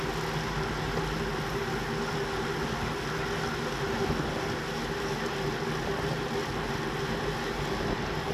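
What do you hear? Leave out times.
Steady rush of wind over the camera's microphone mixed with the hum of road-bike tyres on asphalt, riding at about 43 km/h, unchanging throughout.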